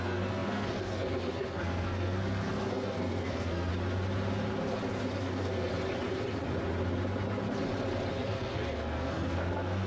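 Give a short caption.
Large crane-fed wood chipper running under load as its spiked feed roller draws a whole tree trunk into the chipper. The engine and chipping noise are loud and continuous, with the engine note dipping and recovering again and again as it bites into the wood.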